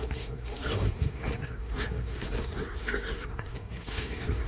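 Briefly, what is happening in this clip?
Two small dogs wrestling on a padded dog bed and blanket: scuffling, with scattered sharp knocks and thumps from paws and bodies.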